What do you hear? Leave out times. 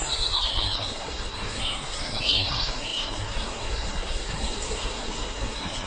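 Small songbirds chirping and twittering.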